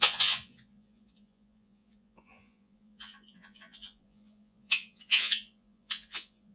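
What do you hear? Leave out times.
Metal parts of a Shimano Alfine 11 internal gear hub clicking and clinking as they are handled and picked apart with a small tool.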